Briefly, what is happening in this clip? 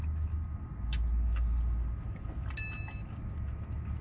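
Fried chicken being bitten and chewed, with small crunches and plastic-glove rustles, over a steady low rumble of an idling truck engine.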